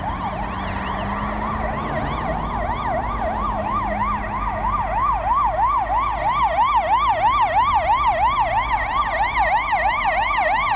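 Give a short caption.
Emergency vehicle siren.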